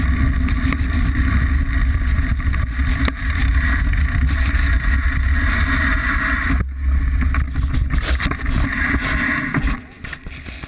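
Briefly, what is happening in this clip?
Wind buffeting a bike-mounted camera's microphone, with the rattle and knocks of a Liteville 301 full-suspension mountain bike riding down a rough, rocky dirt singletrack.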